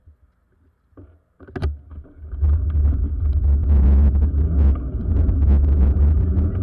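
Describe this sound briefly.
Low rumble and rattling from a bicycle-mounted camera rolling over a brick-paved road, with many small knocks from the bumps.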